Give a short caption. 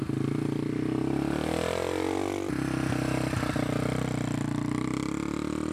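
Dirt bike engine pulling away under throttle.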